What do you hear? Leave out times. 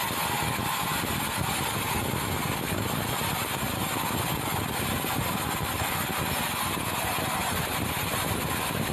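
Band sawmill running steadily, its blade sawing through bengkirai hardwood.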